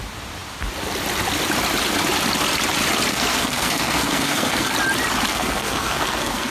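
Small shallow creek babbling over rocks. It grows louder about a second in as it is approached, is loudest while passing right over it, then fades.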